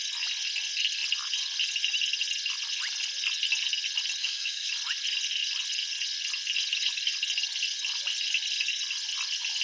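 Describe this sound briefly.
Steady night chorus of insects and frogs: a dense high-pitched ringing laced with many quick clicks.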